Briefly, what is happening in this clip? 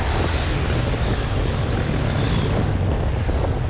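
Wind buffeting the action camera's microphone during a fast downhill run on a kick scooter.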